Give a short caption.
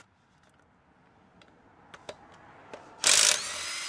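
Craftsman impact gun spinning lug nuts off a car wheel.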